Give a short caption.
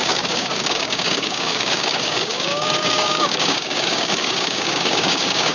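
Heavy rain pelting a moving car's roof and windows in a storm, heard from inside the cabin: a dense, steady patter of drops.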